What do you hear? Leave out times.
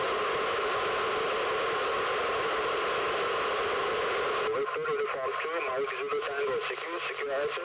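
Steady hiss of an FM radio receiver with its squelch open, from an Icom IC-2730A tuned to a Space Station pass.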